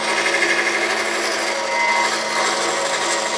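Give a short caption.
Bandsaw running with a steady hum and whine, its blade cutting a curve through a glued-up wooden block. The cutting hiss rises and falls as the curve is followed.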